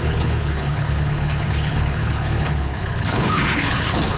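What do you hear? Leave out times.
Cat D3 bulldozer's diesel engine running steadily as the dozer is driven off the lowboy trailer.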